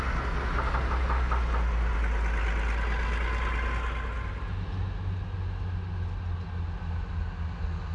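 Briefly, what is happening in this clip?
Heritage diesel locomotive engine running under power, its deep rumble growing louder as the train approaches.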